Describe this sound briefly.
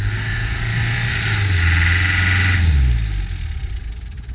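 Land Rover Defender engines driving on a snowy track.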